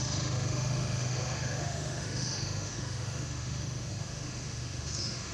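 A low engine rumble, loudest at the start and slowly fading, with a short high chirp about every two and a half seconds.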